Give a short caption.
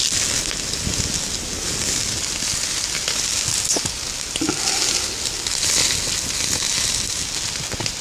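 Sausages sizzling on a wire grill grate over a wood campfire, with small crackles and a few sharp clicks.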